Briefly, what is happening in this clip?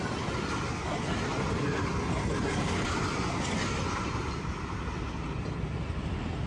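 Pakistan Railways express passenger coaches rolling past at speed close by.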